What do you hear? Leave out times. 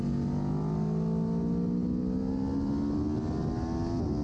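Aprilia Tuono V4's V4 engine pulling hard under acceleration, its revs rising in long climbs and dropping sharply at a gear change.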